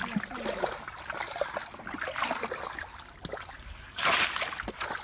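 Shallow muddy water sloshing and trickling as it is scooped with a plastic bucket, with a louder splash about four seconds in.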